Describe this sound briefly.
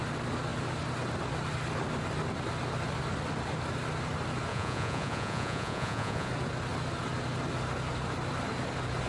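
Honda CTX700N motorcycle's parallel-twin engine running steadily at highway cruising speed, about 66 to 69 mph, under a constant rush of wind noise.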